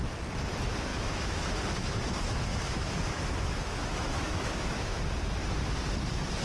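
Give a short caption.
Whitewater rapids rushing loudly and steadily around a canoe, with wind rumbling on the microphone.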